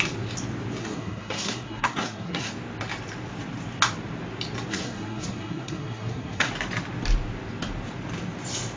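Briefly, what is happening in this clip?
Metal fork scraping and tapping in a foil tray of cream risotto: a string of short scrapes and clicks over a steady low hum.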